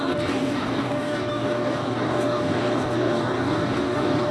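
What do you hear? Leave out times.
Benchtop drill press motor running with a steady hum while a bit bores 5/8-inch holes into plywood.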